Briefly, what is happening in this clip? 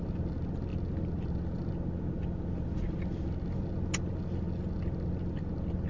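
Steady low hum of a parked car's idling engine and cabin fan, heard from inside the car.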